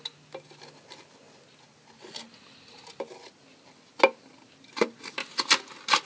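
Scattered light taps and clicks of handling against a clear plastic enclosure. They are sparse at first, then come more often and louder in the second half.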